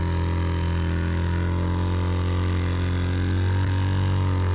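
Motorcycle engine held at steady high revs during a burnout, the rear tyre spinning and smoking on the ramp. The loud, even engine note cuts off suddenly near the end.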